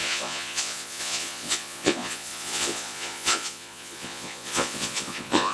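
Leafy branches rustling, with twigs crackling and snapping at irregular moments, as the branches of a fallen tree are pushed through and pulled on by hand.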